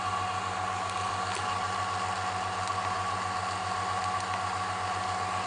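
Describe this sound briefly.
Vacuum pump running steadily for the glow-discharge jar: an even low hum with a constant high whine above it.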